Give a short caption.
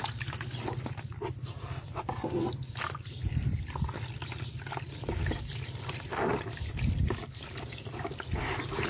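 Water running from a garden hose into a plastic basin as hands rub soil off freshly dug ginger rhizomes, with scattered knocks and splashes.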